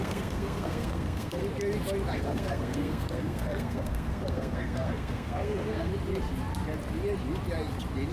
中澳海灘, Hsiao Liouciou Island - In the beach
In the beach
Zoom H2n MS +XY